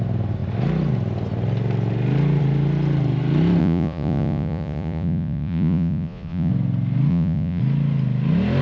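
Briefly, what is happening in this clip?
Off-road vehicle engine revving up and dropping back again and again as it climbs rough ground.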